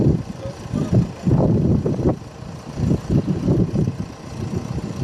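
Heavy diesel engine of a wheel loader running as it loads gravel into a tipper truck, an uneven low rumble that swells and fades.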